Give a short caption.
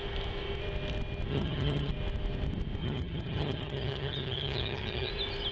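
Wind buffeting the microphone in a dense low rumble, over a steady hum.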